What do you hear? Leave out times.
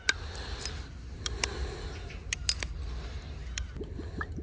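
Scattered sharp clinks and taps of a spoon against a glass measuring jug as yeast is stirred into warm water, over a steady low rumble of wind on the microphone.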